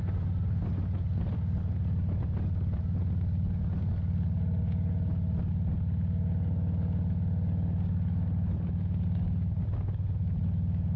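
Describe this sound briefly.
Motorcycle engine running under way, a steady low rumble with wind and road noise.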